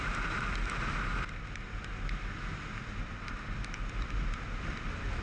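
Wind rushing over a helmet-mounted camera on a moving motorcycle, with the engine's low rumble underneath and scattered faint ticks. About a second and a half in the sound changes abruptly and gets quieter.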